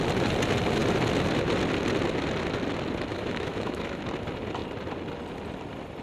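Rushing wind on the microphone and tyre noise on wet asphalt from a vehicle climbing a mountain road. The noise fades steadily over the last few seconds as the vehicle slows for a hairpin bend.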